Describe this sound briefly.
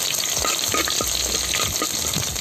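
Garlic cloves and mustard seeds sizzling in hot oil for a South Indian tempering, a steady hiss with many sharp crackling pops. The pan is stirred by hand.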